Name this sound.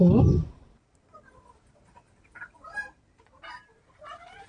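voice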